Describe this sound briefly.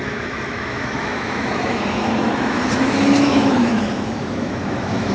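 Road traffic passing through a city junction, with tyre and engine noise building and fading in several swells.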